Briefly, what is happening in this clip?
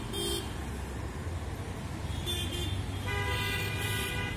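Steady rumble of city road traffic with vehicle horns honking.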